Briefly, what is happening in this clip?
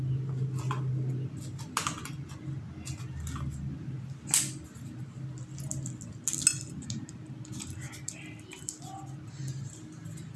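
Potting soil being crumbled by hand and packed into a glass mug, faint scattered rustles and small clicks with a few sharper taps against the glass, over a low steady hum.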